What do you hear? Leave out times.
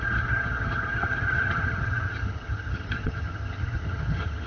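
Mountain bike rolling over stone paving with wind on the handheld camera's microphone.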